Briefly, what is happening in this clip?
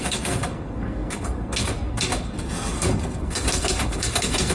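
Typing on keys: rapid runs of clicks in bursts broken by short pauses, over a faint low steady hum.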